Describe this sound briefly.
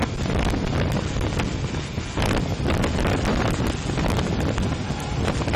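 Loud, gusty wind noise battering the microphone of a camera riding on a moving Honda CB400 motorcycle at road speed.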